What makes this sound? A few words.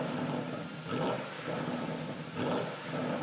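car exhaust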